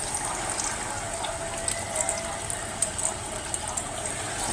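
Marinated chicken leg pieces frying in hot oil: a steady sizzle with light crackling.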